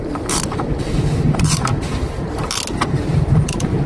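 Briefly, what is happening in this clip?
Metal tool work on a car engine: a ratchet wrench on the oil filter housing cap clicking and clinking in irregular short strokes.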